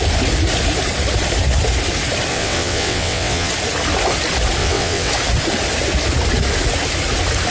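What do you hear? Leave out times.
Steady rush of running water.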